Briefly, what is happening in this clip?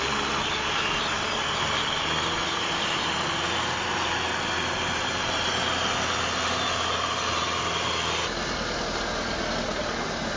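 Kubota M6040 tractor's four-cylinder diesel engine running steadily as the tractor pulls a rear rotavator through wet paddy mud.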